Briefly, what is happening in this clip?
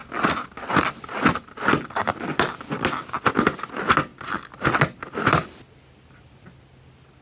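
Hands squeezing and kneading a filled rubber balloon.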